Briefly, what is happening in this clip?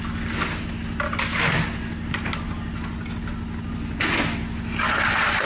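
Plastic tube settler media modules being handled and loaded, with irregular scraping, sliding and knocking, over a steady low hum.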